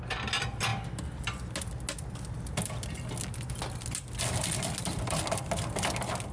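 Wood fire crackling and popping inside a stove built from stacked steel wheels, with irregular sharp clicks as the hinged steel door is swung open and the burning wood is pushed around. The crackle thickens about halfway through.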